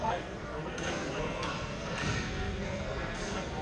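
Badminton hall ambience: many people's voices chattering in a large, echoing gym, with scattered sharp knocks of rackets hitting shuttlecocks and feet on the court floor.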